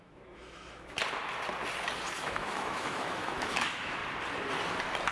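Ice hockey skates scraping and carving on rink ice, heard close up from a player's helmet camera, with a few sharp clicks. The hiss drops away for about a second and a half, then returns abruptly.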